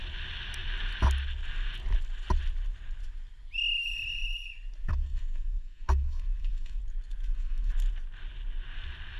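Downhill mountain bike on a forest trail heard from a helmet camera: a steady rush of wind and tyre noise with several hard knocks from bumps. About three seconds in, the rush drops as the bike slows and a high, steady brake squeal sounds for just over a second.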